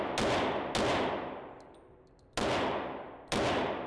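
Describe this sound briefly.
Semi-automatic pistol firing, each shot ringing with a long echo off the walls of an indoor range.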